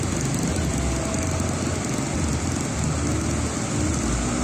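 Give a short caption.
Small surf breaking and washing up a sandy beach, a steady rushing noise, with wind rumbling on the microphone.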